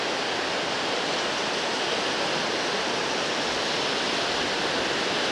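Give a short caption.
Steady rushing of the Alaknanda river, an even noise that holds the same level throughout.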